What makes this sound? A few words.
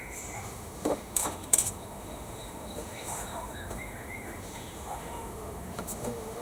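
insect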